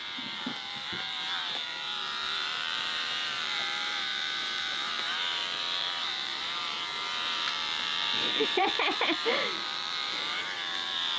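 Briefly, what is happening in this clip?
Electric hair clippers running with a steady buzz as they cut a child's hair.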